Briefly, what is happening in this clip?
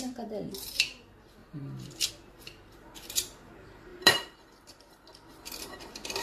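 Metal garlic press being squeezed, opened and knocked about over a bowl, giving a run of sharp metallic clicks and clinks at irregular intervals.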